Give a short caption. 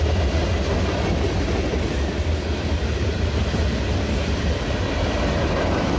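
Heavy freight train rolling past at speed: a steady low rumble of cars and wheels on the rails.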